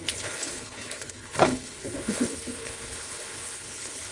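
A stuffed paratha sizzling in oil on a flat tawa as a metal spatula presses it down, with a sharp clink of the spatula on the griddle about one and a half seconds in. A faint steady hum sits under the sizzle in the second half.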